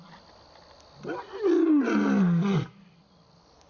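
Male lion roaring: one long, loud roar about a second in, falling in pitch as it goes, lasting nearly two seconds.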